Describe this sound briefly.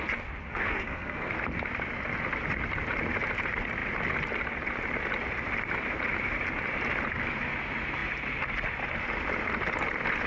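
Rushing wind on the microphone and the knobby tyres of a Rocky Mountain Thunderbolt mountain bike rolling fast over a dry dirt trail, a steady rough noise during a downhill run.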